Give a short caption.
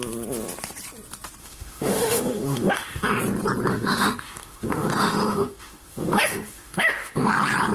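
American Staffordshire terrier puppies play-fighting, growling and giving short barks in repeated bursts.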